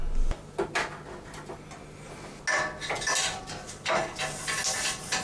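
A power cable being threaded through a metal server rack and plugged in: irregular clicks, knocks and clatter of the plug and cable against the rack's metal, the loudest about two and a half seconds in.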